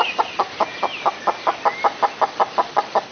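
Chickens clucking softly in a fast, even series, about seven or eight clucks a second, with a faint thin high call drawn out above them now and then, as the hens settle to roost in a tree for the night.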